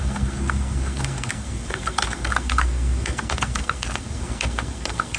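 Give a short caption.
Keys of a ZIO RMK300U wireless mini keyboard being pressed one after another.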